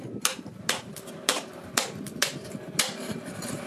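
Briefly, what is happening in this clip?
Hammer blows on red-hot spring-leaf steel held on an anvil, the metal ringing at each strike.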